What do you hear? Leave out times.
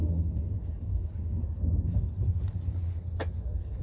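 ICE train rolling through the track field, heard from inside a passenger compartment: a steady low rumble with scattered sharp clicks from the wheels on the track.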